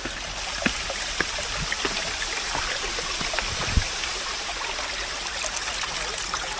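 Steady rush of a small waterfall and its rocky stream, with scattered light clicks and a low thump about three and a half seconds in.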